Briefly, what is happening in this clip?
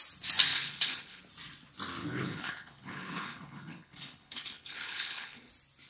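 Seven-week-old puppies play-fighting.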